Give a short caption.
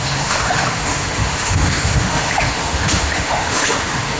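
Steady rain hiss with scattered drips and taps, and wind rumbling on the microphone.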